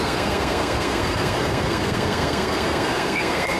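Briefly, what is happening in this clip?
Steady, even rushing outdoor noise.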